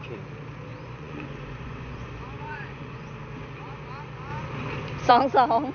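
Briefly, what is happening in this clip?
Heavy diesel engines of dump trucks and an excavator running with a steady low hum.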